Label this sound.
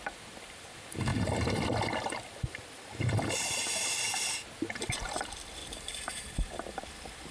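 water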